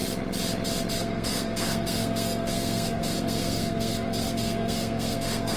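Small airbrush compressor running steadily with a motor hum while compressed air hisses out of the hand-held airbrush in a rapid flutter. The open airbrush keeps the pressure below the compressor's 4-bar automatic cut-off, so the motor stays on.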